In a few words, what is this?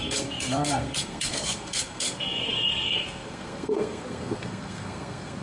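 butcher's knife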